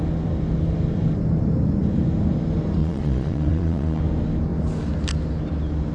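Steady low engine hum, with a single sharp click about five seconds in.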